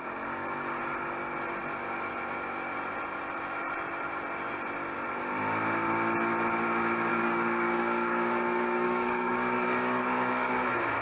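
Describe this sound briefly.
250 cc quad ATV engine running under way.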